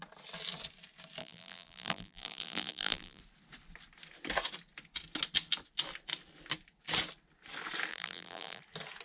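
Plastic pipe being pushed and twisted by hand through a rough drilled hole in a stone wall, scraping and grating against the rock in irregular strokes with short sharp clicks and knocks, several of them between about four and a half and seven and a half seconds in.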